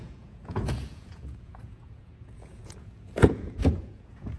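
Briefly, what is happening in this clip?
A car's rear door and its latch being opened and handled: a series of loud clunks and rattles in about five bursts.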